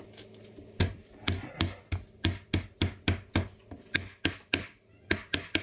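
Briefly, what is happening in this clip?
Knife scraping scales off a whole red fish on a wooden cutting board.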